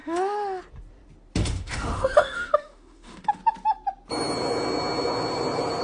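A domestic cat meows once, and a little later gives a row of short chirping calls, with a louder noisy stretch in between. About four seconds in, a front-loading washing machine's steady running noise takes over, with a faint high whine.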